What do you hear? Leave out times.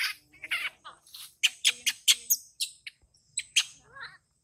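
High-pitched animal calls.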